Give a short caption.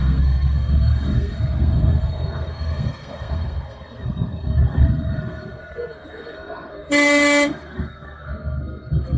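Driving noise inside a car's cabin.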